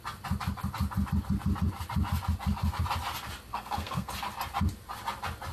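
Paintbrush dabbing paint onto a stretched canvas hung on a wall: a quick run of soft, dull thumps, about four or five a second. They thin out after the middle, with one louder thump near the end.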